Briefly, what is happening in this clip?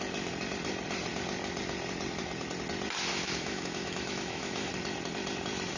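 A chainsaw running steadily at a constant pitch.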